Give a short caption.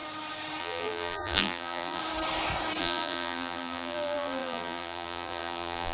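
Small 1600 kV brushless "Blue Wonder" motor spinning the propeller of a LEGO RC car: a steady whining buzz whose pitch slides down and back up as the throttle changes.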